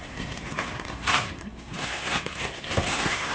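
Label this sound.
wrapping paper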